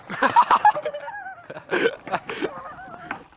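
A skateboard clattering and knocking on concrete, a series of sharp knocks with the loudest cluster about half a second in, mixed with short shouts from people.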